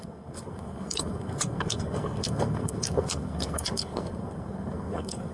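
Scattered small clicks and crinkles of hands handling bread rolls and their wrapping, with a steady low hum in the car cabin beneath.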